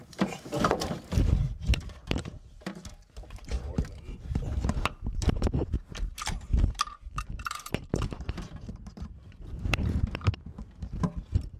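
Irregular clicks, knocks and low thumps of hand work in a car's engine bay, mixed with handling of the phone close to the microphone.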